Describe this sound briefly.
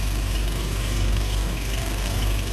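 Engine running steadily at a constant speed, loud and close, with a strong low hum and a dense hiss over it.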